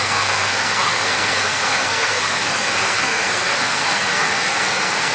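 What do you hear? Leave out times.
Steady rushing of stream water.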